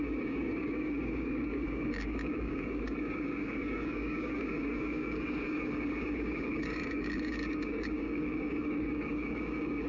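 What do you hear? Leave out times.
Steady, loud rush of wind buffeting the microphone of a bicycle-mounted camera on a fast downhill run.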